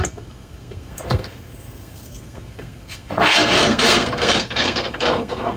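Black-throated monitor lizard's claws scraping and scrabbling against its enclosure as it rears up at the front panel: a couple of faint clicks, then a run of rasping scratches from about halfway through.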